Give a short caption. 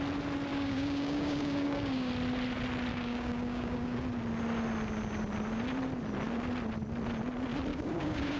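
Quadcopter propellers and motors humming loudly, heard from the camera mounted on the craft.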